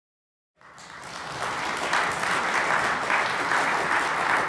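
Congregation applauding. The clapping cuts in abruptly just under a second in and builds over the next second to a steady level.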